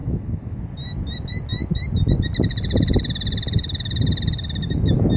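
Killdeer calling: a few short, high notes, then a rapid trill lasting about two seconds, then more short notes. This is the alarm trill that goes with its broken-wing distraction display, given to lure an intruder away from its nest.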